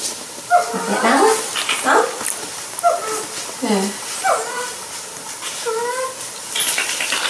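Baby monkey whimpering: a string of short, thin calls that bend up and down in pitch, a second or so apart.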